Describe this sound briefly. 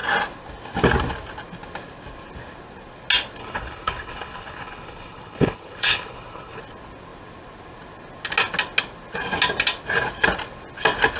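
Metal parts and hand tools clinking and knocking at irregular intervals while the housing of a 1958 McCulloch chainsaw is bolted back together.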